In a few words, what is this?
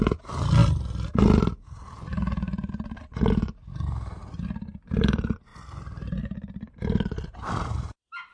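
yak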